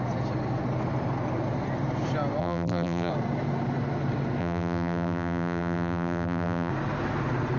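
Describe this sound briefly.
Steady low drone of a vehicle's engine and road noise heard from inside the moving vehicle, with men's voices talking over it.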